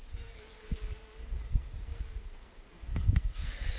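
Honeybees buzzing as they work flowering buckwheat, with one bee humming steadily close by for about two seconds. A low rumble runs underneath, and a couple of sharp clicks come near the end.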